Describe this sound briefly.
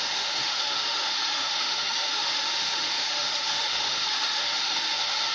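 Small electric water pump running with a steady whirring hum, pumping water at what its users find low flow and low pressure.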